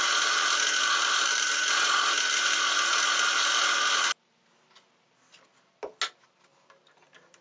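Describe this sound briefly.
Drill press spinning a wire wheel brush, with a brass blowtorch burner nozzle held against it.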